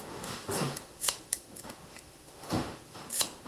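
Scissors snipping at a slime-filled rubber balloon: about four quiet, separate cuts.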